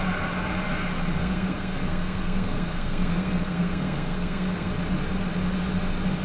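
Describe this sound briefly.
Air hiss of a paint spray gun laying on base coat, over a steady low hum from the spray booth's ventilation.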